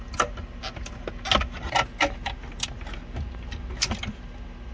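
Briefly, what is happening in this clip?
Plastic wiring-harness connectors clicking and rattling as they are handled and plugged into the back of a factory GM radio and navigation unit, in irregular clicks scattered throughout.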